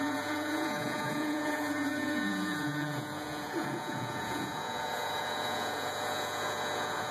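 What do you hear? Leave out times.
CNC foam router machining a foam block: the spindle runs with a steady whine and cutting noise, while the axis drive motors whine up and down in pitch as the head speeds up and slows down between moves.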